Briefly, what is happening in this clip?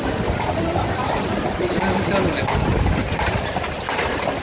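A carriage horse's hooves clip-clopping on an asphalt street as a horse-drawn carriage passes.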